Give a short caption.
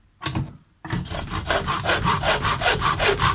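Handsaw cutting a wooden dowel of about 15 mm clamped in a bench vise. It starts with a few short strokes.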